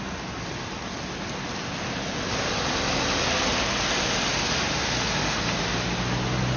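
Ford F-150 pickup driving past on a wet road: tyre hiss on the wet pavement, swelling from about two and a half seconds in as the truck comes close. A low, steady engine hum comes in near the end.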